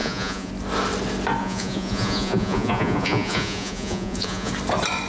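Brembo brake pads being slid by hand into a brake caliper: a scatter of light metal clicks and scrapes as the pad backing plates meet the caliper, over a steady low hum.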